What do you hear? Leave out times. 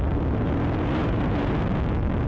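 Kawasaki KX250F four-stroke single-cylinder motocross engine, heard up close from an on-bike camera, revving up and down again and again as the bike is ridden hard around a dirt track. Loud throughout.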